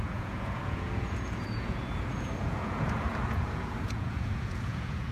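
Steady low rumble of outdoor background noise, with a few short high chirps about one to two seconds in.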